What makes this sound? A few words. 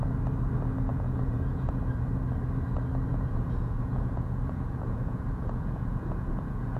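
freight train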